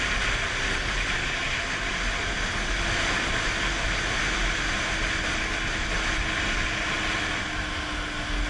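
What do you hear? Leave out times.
Snowmobile engine running at a steady cruise under a continuous rush of wind and track noise, its note slowly wavering up and down.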